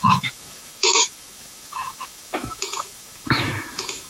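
A few faint, sparse computer mouse clicks in near silence, as a screen share is started and a slide presentation opened.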